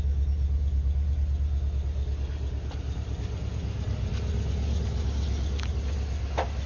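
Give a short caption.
Supercharged V8 of a 2010 Camaro SS idling, a steady low rumble heard from around the open cabin.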